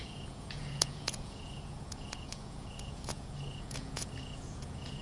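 A cricket chirping steadily, about three chirps every two seconds, with a few sharp clicks as a carbon rod wired to solar panels is touched against another to strike an arc; the loudest click comes about a second in.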